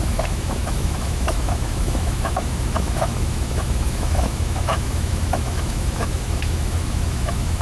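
A cat working at a plastic box with a clear plastic lid, trying to get it open: irregular light clicks and taps on the plastic, several a second, over a low steady hum.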